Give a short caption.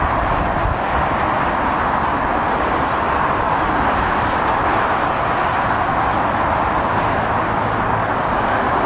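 Steady motorway traffic roar of lorries and cars passing at speed, mostly tyre noise.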